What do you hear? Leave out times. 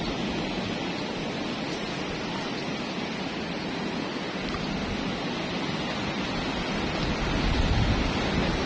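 Ocean surf breaking on a rocky shore, a steady wash of noise, with wind on the microphone.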